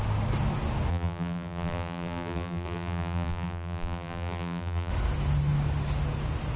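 Insects singing: a continuous high-pitched trill with brief dips every second or two, over a faint steady low hum.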